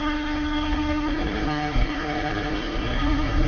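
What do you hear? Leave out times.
Steady electrical hum made of several fixed tones, with a low, uneven rumble underneath that comes and goes.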